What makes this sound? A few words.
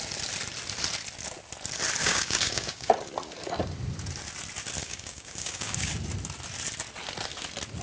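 packaging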